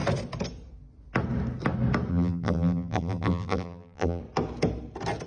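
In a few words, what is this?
frost scraping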